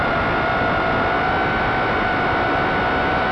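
EMAX RS2205 brushless motors and propellers of an FPV racing quadcopter whining at a nearly steady pitch in flight, over a loud rush of air noise, as heard from the quad's own onboard camera.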